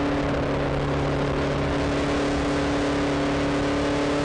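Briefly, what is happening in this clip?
Spec Racer Ford's four-cylinder engine running hard, heard from the open cockpit with a steady rush of wind and road noise.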